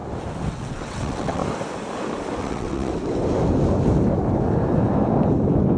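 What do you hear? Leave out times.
Sport luge sliding fast down a packed-snow toboggan track: a steady rumble from the runners on the snow, mixed with wind buffeting the microphone.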